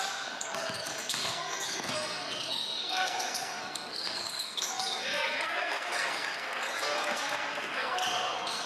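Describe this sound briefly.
Live basketball game sound in a large echoing gym: a basketball being dribbled on the hardwood court, short high sneaker squeaks, and indistinct voices of players and spectators calling out.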